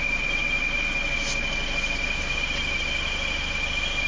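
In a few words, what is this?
car engine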